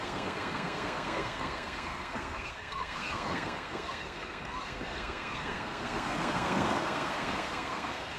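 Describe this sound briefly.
Ocean surf washing onto the shore, a steady rushing with gentle swells, mixed with wind.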